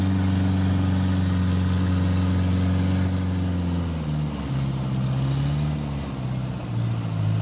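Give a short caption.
Long-tail boat engine driving a long-shaft propeller, running steadily at speed with the rush of its wake.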